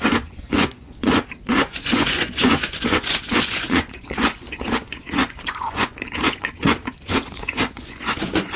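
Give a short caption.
Close-miked eating sounds: loud, irregular crunching and chewing, with chopsticks scraping a bowl, as curry rice wrapped in laver is eaten.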